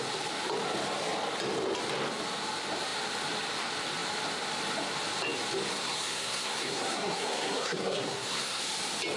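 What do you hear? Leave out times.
Minced meat with chillies stir-frying hard in a wok over a high gas flame: steady sizzling and burner noise, with repeated scrapes and knocks of a metal spatula against the wok.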